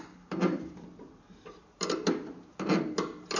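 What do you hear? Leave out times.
Ring spanner turning a stiff nut up a threaded spindle in short strokes.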